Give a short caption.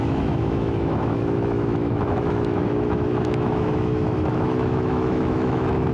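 Motorcycle engine running at road speed under heavy wind rush.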